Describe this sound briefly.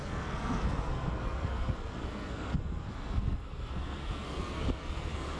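River in high flow rushing over a weir, a steady noise of churning white water, with wind buffeting the microphone in a low rumble.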